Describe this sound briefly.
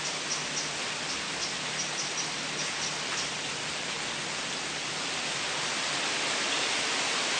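Steady rain falling through the foliage of trees.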